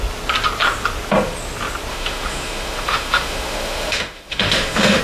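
Scattered light clicks and taps of small parts being handled, including the plastic power-steering fluid reservoir, with a brief near-silent gap a little past the middle.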